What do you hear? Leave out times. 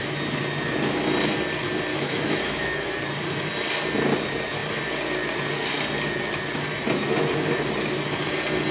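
Black+Decker electric hand mixer running steadily, its beaters whirring through cake batter in a glass bowl, with a few faint clicks here and there.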